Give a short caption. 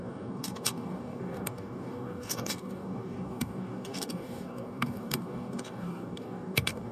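LEGO Technic plastic pieces clicking and rattling as connector pins are pressed into beams by hand: scattered sharp clicks.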